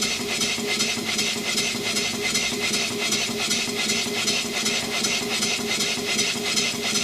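Large horizontal model steam engine running steadily, with its belt-driven governor spinning: an even, rapid rhythmic beat with light mechanical rattle.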